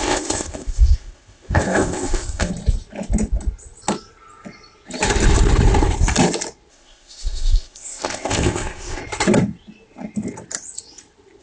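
A Eurasian jay rummaging and pecking in grain in a wooden feeder tray close to the microphone: four bursts of scraping, rustling and rapid tapping, the loudest about five and a half seconds in.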